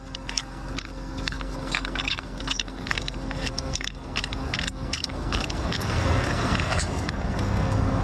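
Tow truck engine running as it drives over a rough, rutted trail, with loose items clattering and knocking over the bumps. The engine grows gradually louder, with a deeper rumble coming in about two-thirds of the way through.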